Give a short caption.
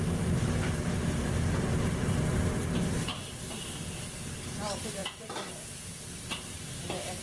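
Vegetables sizzling in a hot carbon-steel wok while a metal wok spatula stirs them, scraping and clacking against the pan in scattered strokes.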